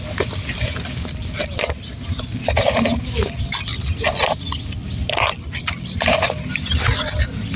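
Hands handling twigs, dry leaf litter and a plastic basin: irregular rustles and sharp clicks, the loudest about one and a half seconds in.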